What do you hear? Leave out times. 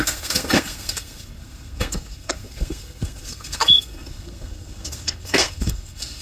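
Irregular knocks, clicks and rattles as the front access panel of an air-conditioning air handler is taken off and handled, with footsteps on a tile floor.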